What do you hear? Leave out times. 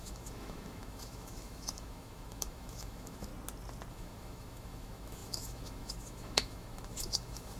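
Small clicks and scratches of a metal pin-extractor tool working inside a plastic pump power connector to release its pins.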